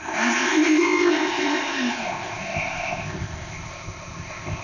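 Ducted fans of a giant-scale scratch-built RC Boeing 737-300 model spooling up to a loud whine that rises and holds for about two seconds. The whine then falls away, swells briefly once more, and settles to a lower steady whine as the model starts rolling down the runway.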